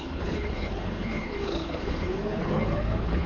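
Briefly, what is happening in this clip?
Toyota counterbalance forklift driving and manoeuvring, heard from the driver's seat: a low running rumble under a whine that rises and falls in pitch.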